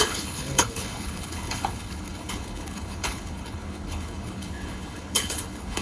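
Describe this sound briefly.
Fujinomiya yakisoba sizzling on a hot teppan griddle while metal spatulas toss and scrape the noodles, with frequent clacks and scrapes of steel on the plate.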